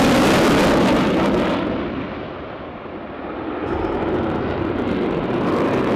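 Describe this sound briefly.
Jet engine noise from a Spanish Air Force F/A-18 Hornet's twin afterburning turbofans during a flying display.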